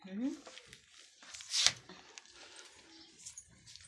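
A short questioning "hmm" from a voice, rising in pitch, then a brief loud rushing burst a little under two seconds in, followed by faint small clicks.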